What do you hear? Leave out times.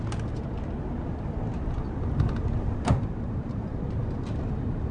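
Steady low rumble of a car heard from inside the cabin while driving, with a few sharp clicks and rattles.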